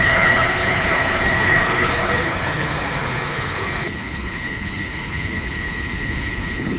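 Hoist machinery of an STS container crane's machine room, with electric drive motors and gearboxes turning the large wire-rope drums, running with a steady whine over a mechanical hum. About halfway through, the higher whine drops away abruptly and it gets quieter, then it fades out near the end.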